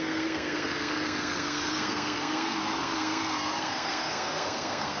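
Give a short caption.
A Super Stock pulling tractor's multi-turbocharged engine running at full power under load.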